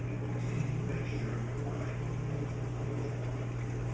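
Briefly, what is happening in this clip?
Reef aquarium running: a steady low hum from its pumps and equipment over a constant wash of circulating water.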